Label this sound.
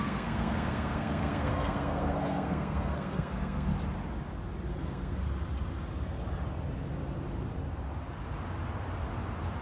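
car engine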